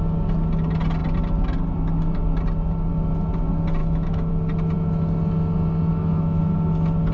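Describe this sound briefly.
Excavator engine and hydraulics running under load, driving a boom-mounted brush mower head through dry ditch grass and reeds, heard from inside the cab. A steady drone with a held whine, and scattered sharp ticks.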